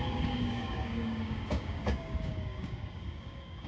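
JR Shikoku 7000 series electric train rolling slowly into the station as it slows to stop, with a whine that falls in pitch and a few clacks of wheels over rail joints.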